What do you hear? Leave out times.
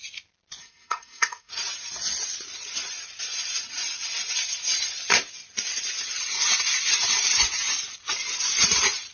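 Plastic packaging crinkling and tearing as a figure is unwrapped by hand.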